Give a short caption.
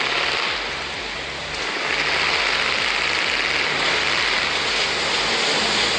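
Nissan Condor dekotora truck's diesel engine with a maniwari (split-manifold) exhaust, rumbling with a low pulsing throb as the truck rolls slowly across the lot. Steady rain hisses on the wet pavement underneath.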